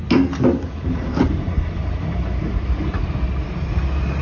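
A tractor being refuelled: a few short knocks in the first second and a half as the fuel pump nozzle goes into the tank filler, over a steady low hum.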